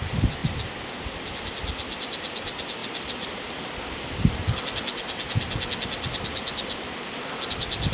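Insects trilling: fast, evenly pulsed high-pitched buzzes in repeated bouts of two to three seconds with short pauses between. A few soft low thumps sound under the trilling.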